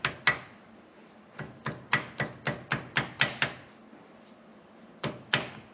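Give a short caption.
Ball-peen hammer tapping gasket paper against the edge of a tractor thermostat housing held in a vise, cutting out a new gasket.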